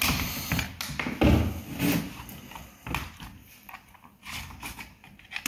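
Irregular clicks and knocks of a jigsaw's plastic motor housing being handled and prised open with a screwdriver.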